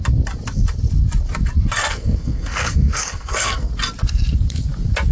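Concrete blocks and mortar being worked by hand: scattered small clicks and knocks, with two longer scrapes about one and a half seconds in and again a second and a half later, over a steady low rumble.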